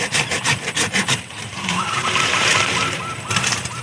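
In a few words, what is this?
hand saw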